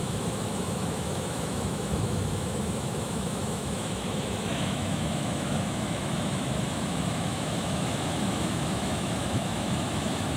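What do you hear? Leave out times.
Canal floodwater rushing and churning through the arches of a brick bridge, a steady rush of turbulent water with no change in strength.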